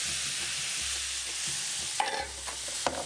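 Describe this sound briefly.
Butter sizzling as it melts in a hot stainless steel skillet, alongside chopped chorizo and ham frying in the next pan.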